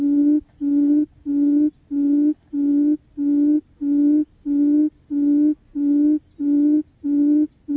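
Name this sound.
buttonquail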